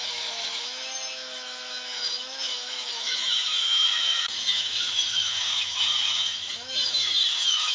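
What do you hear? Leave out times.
Combination jointer-planer planing a long wooden board: a dense, high cutting noise over the motor's hum, whose pitch sags under the load of the cut and recovers.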